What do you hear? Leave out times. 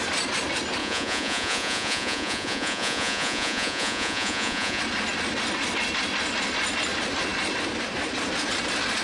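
Freight train of tank cars and covered hopper cars rolling steadily past, with the continuous rumble and clatter of steel wheels on the rails.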